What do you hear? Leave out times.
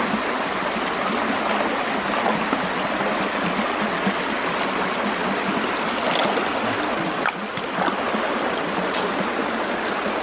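Shallow stream water running and rippling steadily, with a few short sharp clicks or splashes.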